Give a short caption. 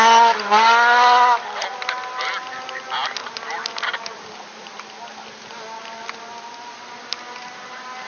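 Opel Adam rally car at full throttle on a gravel stage.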